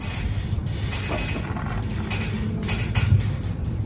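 A mother cat and kittens eating dry kibble and wet food from a plastic tray: irregular crunching and chewing clicks.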